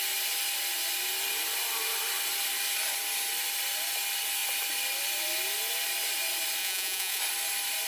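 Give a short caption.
Manual metal lathe running.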